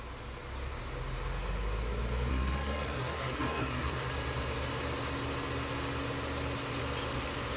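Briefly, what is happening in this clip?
Heavy diesel earthmoving machinery, articulated dump trucks and a bulldozer, running steadily with a low rumble.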